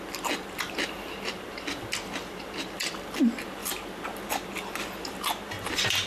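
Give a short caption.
Close-up eating sounds of a person chewing a pickled garlic clove and raw baby carrot.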